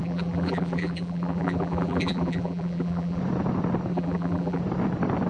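Supercharged GM 3800 V6 of a Pontiac Fiero race car running at a steady cruise, its note holding level. Wind rushes in through the open frame where the windshield is missing, with scattered light clicks over it.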